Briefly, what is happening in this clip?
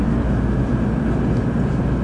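Steady low hum and hiss inside a stationary Series N700 Shinkansen car standing at a station platform.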